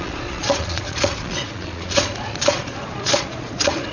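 A cleaver chopping green onions on a thick wooden chopping block: about eight separate sharp knocks, roughly two a second.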